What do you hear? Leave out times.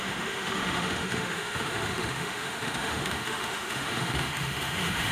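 A steady engine running at idle, with an uneven low rumble under a constant hiss.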